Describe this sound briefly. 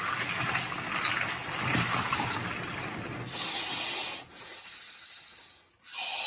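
Large slabs of ice shifted about in ice water, sloshing, rubbing and crackling against each other.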